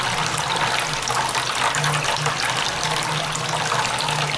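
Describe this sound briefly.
Tabletop water fountain running: a thin stream of water pours steadily from a spout into a water-filled bowl, a continuous trickling splash that stays even throughout.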